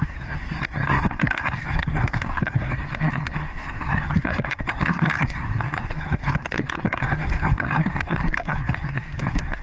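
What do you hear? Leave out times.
Mountain bike ridden fast down a dirt forest singletrack, heard from a camera fixed to the bike: steady tyre and rolling noise with constant irregular rattling and knocks as the bike and mount jolt over bumps.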